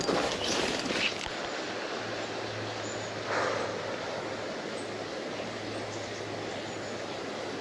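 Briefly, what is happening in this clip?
Footsteps and the rustle and swish of leaves and stems as someone pushes through dense, waist-high riverbank undergrowth, with irregular crackles.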